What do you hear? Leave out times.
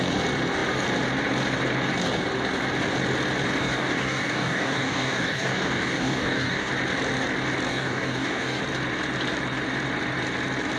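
New Holland 7630 tractor's diesel engine running with its Lavrale articulated side-arm mower cutting roadside brush. A steady engine drone sits under a hiss from the cutting head, and both fade slowly as the tractor moves away.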